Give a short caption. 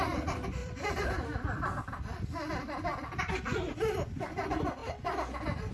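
Two children laughing and giggling hard, a boy and a young girl.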